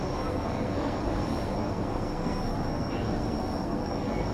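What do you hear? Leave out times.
Insects calling.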